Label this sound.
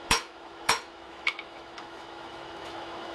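forging hammer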